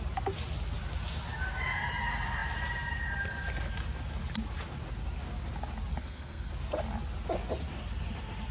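A rooster crowing once, a drawn-out call lasting about two and a half seconds starting about one and a half seconds in, over a steady high insect drone. A single sharp click about four and a half seconds in is the loudest sound, with a few fainter clicks later.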